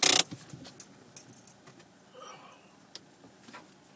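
A short, loud rustling scrape about a quarter of a second in, then a few light scattered clicks and knocks.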